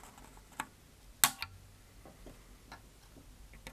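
Metal pliers gripping and snapping capacitors off a circuit board, with one sharp snap about one and a half seconds in and a few lighter clicks near the end.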